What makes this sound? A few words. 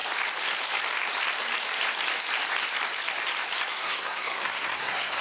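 applause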